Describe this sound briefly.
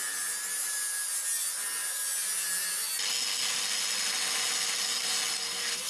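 Workshop power tools cutting and machining steel in a series of short clips.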